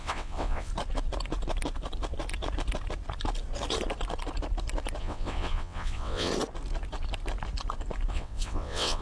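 Close-miked eating sounds of a person biting and chewing soft yellow peach halves: a dense run of wet mouth clicks and smacks, with one longer, louder wet sound about two-thirds of the way in, over a steady low hum.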